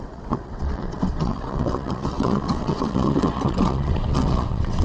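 Runners of a Risdon Euro Spring dog sled sliding and crunching over snow while two dogs pull it: a rough scraping noise with scattered clicks and knocks, growing louder about half a second in.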